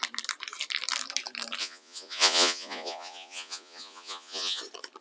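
Wrapper of a small accessory package crinkling and crackling in the hands as it is opened, with a louder crackle about two and a half seconds in.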